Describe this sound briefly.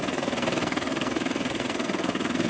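MV-22B Osprey tiltrotor running: its twin turboshaft engines and large proprotors make a loud, steady drone.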